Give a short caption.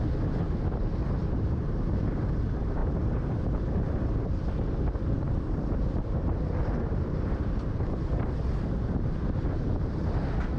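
Wind buffeting the microphone of a camera on a moving motorcycle: a loud, steady rush that covers most of the engine and road noise.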